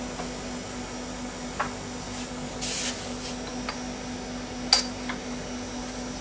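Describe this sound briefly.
Steady low hum with a few light clicks and knocks as graphite stock is set and clamped in the mill vise.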